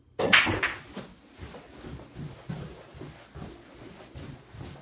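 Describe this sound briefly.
Pool shots: sharp clicks of the cue tip on the cue ball and of ball striking ball.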